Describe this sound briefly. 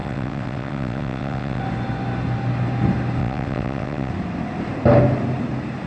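Rear-dump truck's engine running harder as the bed tips up and a load of snow slides off into the harbour water.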